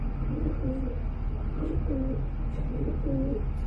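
A bird cooing: a series of low, rounded coos about once a second, over a steady low hum.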